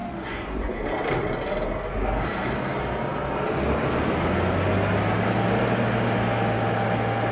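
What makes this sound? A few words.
combine harvester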